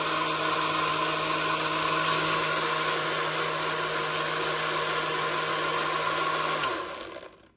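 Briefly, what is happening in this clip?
Countertop blender motor running steadily at high speed, whirring through a liquid mix of banana and kinnow juice.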